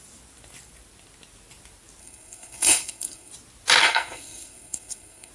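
Small hard objects clicking and clattering: one sharp click about two and a half seconds in, then a short rattle a second later and a few faint ticks.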